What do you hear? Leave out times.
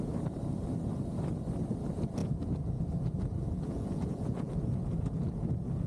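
Benelli 502C motorcycle's parallel-twin engine running at a steady road speed under wind rush on the microphone.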